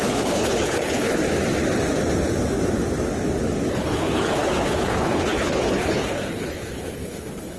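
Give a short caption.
Ocean surf breaking on a sandy beach: a continuous rushing wash of waves that swells and eases as each wave breaks and draws back.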